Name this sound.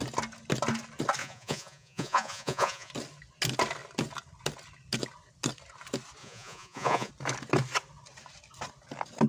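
hoe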